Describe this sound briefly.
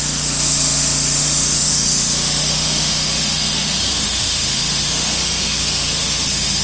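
EZ Boardwalk 40 bandsaw mill running on its 21–22 horsepower Honda engine, the band blade sawing a board off a sappy pine cant as the saw head is pushed along the log.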